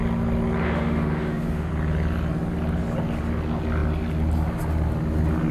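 Steady low engine drone: several constant hum tones with a slow throb underneath, holding level throughout.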